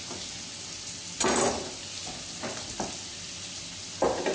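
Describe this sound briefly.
Strips of chicken thigh sizzling in hot oil in a pan over a high heat, with a utensil stirring and clattering against the pan several times.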